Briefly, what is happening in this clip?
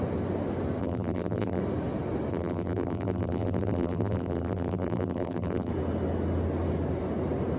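Cabin noise of an Embraer ERJ-145 regional jet: a steady rumble from its rear-mounted Rolls-Royce AE3007 turbofans and airflow, with faint high whining tones over it.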